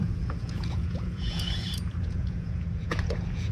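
A steady low engine hum, with a few brief high-pitched scratchy sounds over it about a second in and again near the end.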